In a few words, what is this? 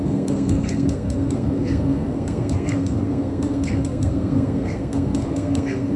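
clicking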